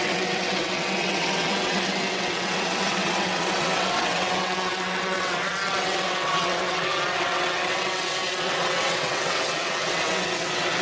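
Several 125 cc micro sprint cars racing on a dirt oval, their engines running together at high revs. About halfway through, the pitch of one engine bends as a car passes close.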